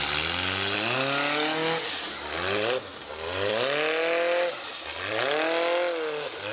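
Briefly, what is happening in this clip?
Formula Offroad hill-climb cars' engines revving hard, the pitch swinging up and down again and again as the wheels spin and throw dirt on the climb. A few separate runs follow one another.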